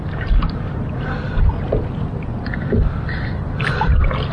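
A double-bladed kayak paddle dipping into shallow lake water, with small splashes about once a second and water dripping off the blades.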